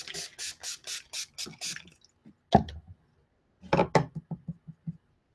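Spray bottle misting water onto drying watercolor paper to re-wet it: a quick run of short spritzes, then another spritz about two and a half seconds in and a few more with light knocks around three and a half to four and a half seconds in.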